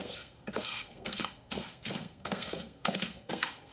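Plastic slotted spatula scraping and stirring dry breadcrumbs in a nonstick frying pan, at about two strokes a second, as the crumbs are toasted in the dry pan.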